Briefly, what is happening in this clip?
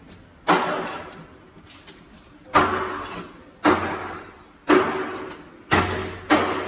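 Heavy knife chopping through a fish carcass and bone on a plastic cutting board: about ten single sharp chops, each with a short ringing tail.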